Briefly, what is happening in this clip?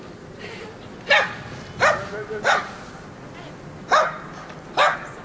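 A dog barking repeatedly.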